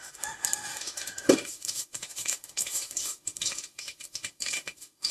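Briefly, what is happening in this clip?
A metal ladle scrapes and clinks against a metal wok as oil is worked around the heating pan.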